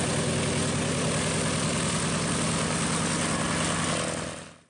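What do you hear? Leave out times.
A Douglas DC-3's twin radial piston engines running steadily at idle, with a low, even drone.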